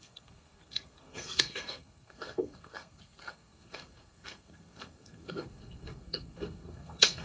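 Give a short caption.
Close-miked chewing with wet mouth smacks from eating boiled crawfish in garlic butter sauce. Scattered small clicks and crackles of crawfish shells being handled run throughout, with a few sharper, louder clicks.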